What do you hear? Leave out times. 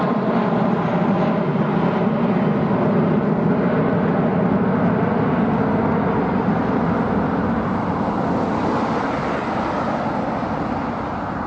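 Jet engines of a departing airliner at take-off power as it climbs away.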